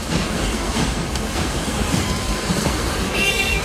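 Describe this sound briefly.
Passenger train pulling out of a station, its carriages rolling with a steady low rumble.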